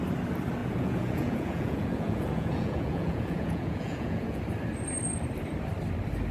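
Steady urban din of vehicle and street noise, with a brief high-pitched squeak about five seconds in.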